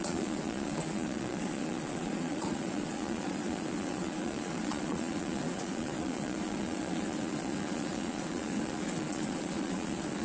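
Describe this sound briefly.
Chicken wings and potatoes sizzling in a frying pan over a steady hum.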